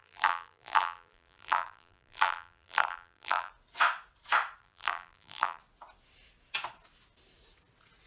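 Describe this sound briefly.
A kitchen knife cutting through peeled watermelon flesh on a wooden cutting board.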